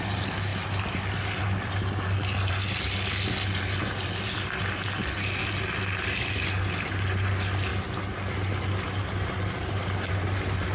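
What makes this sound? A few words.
frying food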